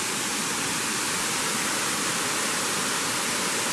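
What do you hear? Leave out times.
Trahlyta Falls, a waterfall cascading over rocks: a steady rushing of water that grows gradually louder as it is approached.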